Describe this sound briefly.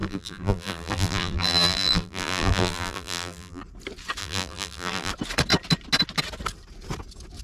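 Steel plow mount bracket, bolts and washers being handled and fitted under an ATV's skid plate: irregular metal clinks, knocks and scrapes.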